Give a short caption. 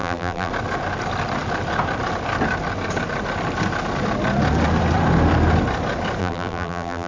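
Outboard boat motors idling and running slowly, a steady low hum with wind noise on the microphone.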